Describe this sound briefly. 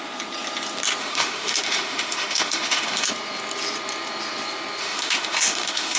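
Scattered sharp clicks and metallic taps from hand tools working bolts and parts on an electric skateboard's front truck, coming singly and in quick little clusters.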